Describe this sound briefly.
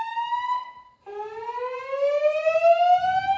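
Gentex fire alarm speaker strobes sounding the slow whoop evacuation tone of a Notifier voice evacuation system.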